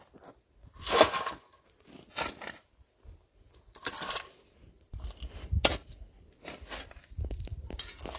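A series of separate short knocks, clinks and scrapes of objects being handled. The loudest is a brief scrape a little under one and a half seconds in, and there is some low rumbling in the second half.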